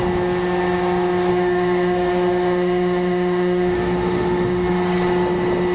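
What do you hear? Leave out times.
Ferry's engines and machinery running.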